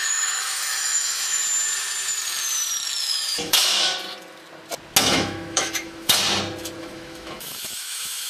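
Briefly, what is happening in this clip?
A few sharp knocks over a faint steady hum.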